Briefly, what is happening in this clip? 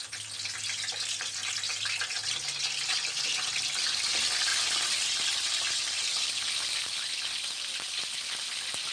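Yellowfin tuna pieces frying in hot cooking oil in a wok.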